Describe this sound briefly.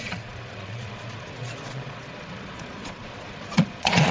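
Benchtop metalworking machine motors running.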